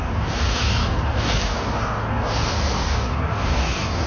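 A man breathing hard and audibly close to the microphone, several breaths in a row, catching his breath after exertion.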